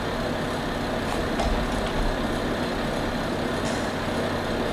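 Steady background noise with a few faint clicks in the middle.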